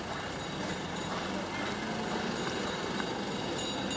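City street traffic: pickup trucks driving past close by, a steady mix of engine and tyre noise.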